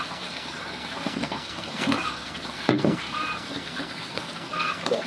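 Milky liquid being ladled out of a large plastic jar and poured into a small bottle, with splashing and trickling and a louder splash about three seconds in. Short high chirps recur every second or so.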